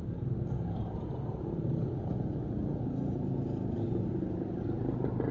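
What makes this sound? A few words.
vehicle engine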